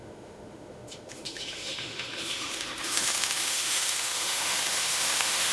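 Diced raw potatoes dropped into hot oil in a wok, sizzling. The sizzle starts about a second in and grows to a steady loud sizzle by about three seconds as more potato goes into the oil.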